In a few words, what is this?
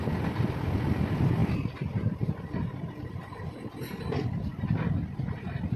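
lathe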